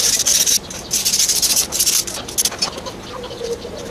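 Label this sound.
rubbing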